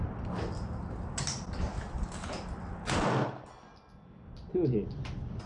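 A single 9mm pistol shot from a Smith & Wesson M&P9 M2.0 compact about two and a half seconds in, with a short echo off the covered firing line. A low hum and a few faint ticks come before it.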